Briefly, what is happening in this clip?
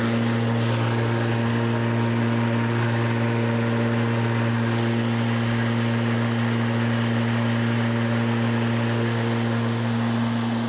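Spear & Jackson 40V cordless rotary lawnmower running with a steady electric motor hum while its blade cuts grass.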